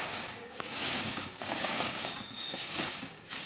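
Dry paddy straw rustling and crackling in repeated bursts as a gloved hand presses it down into a plastic vermicompost bed bag.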